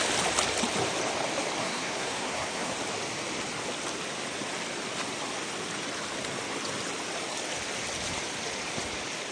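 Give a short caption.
Shallow rocky river running over stones.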